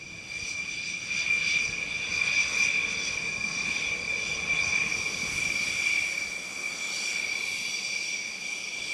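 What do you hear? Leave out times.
Dassault Rafale fighter's twin Snecma M88 turbofan engines running at ground idle: a steady, high-pitched turbine whine over a rushing jet noise.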